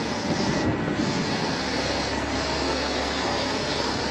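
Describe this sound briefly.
Heavy-duty wrecker's diesel engine and hydraulics running steadily.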